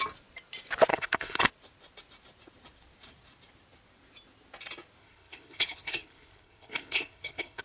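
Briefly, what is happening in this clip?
A 12 mm wrench turning 8 mm bolts on the brake hose fitting.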